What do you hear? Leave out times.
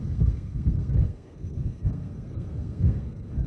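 Outdoor wind buffeting the microphone: an uneven low rumble that swells in gusts, over a few faint, steady high-pitched tones.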